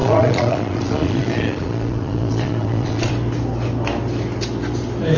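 A person eating rice by hand: scattered small clicks and mouth sounds of chewing, over a steady low hum.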